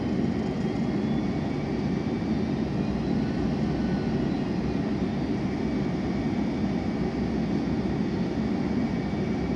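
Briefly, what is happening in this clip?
Steady roar of engine and airflow inside the cabin of a Boeing 767-300 descending on approach to land.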